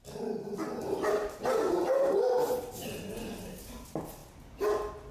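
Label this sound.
dog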